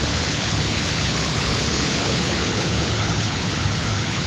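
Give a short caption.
Steady, even rushing noise with nothing standing out from it.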